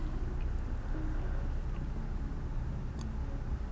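Steady low machine hum in the background, with a few faint ticks.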